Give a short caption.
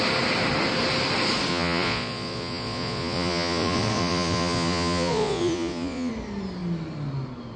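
World Dryer Airforce high-speed hand dryer running with a steady rush of air.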